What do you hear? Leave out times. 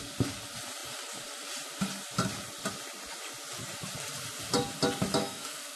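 Diced chicken sizzling as it fries in a stainless steel saucepan, stirred with a utensil that clicks and scrapes against the pan.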